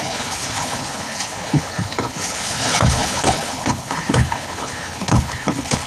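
Hammer knocking at a small metal plate on a fibreglass boat hull: a few faint taps early, then sharp, irregular knocks about every half second from about halfway through, over a steady background hiss.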